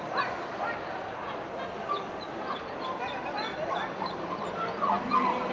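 A dog barking and yipping in short high calls, over crowd chatter.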